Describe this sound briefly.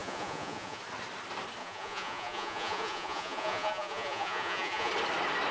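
Mine-train roller coaster running along its track: a steady rattling clatter of wheels and cars.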